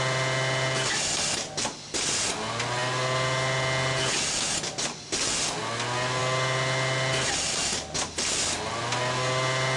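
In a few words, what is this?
sewing machine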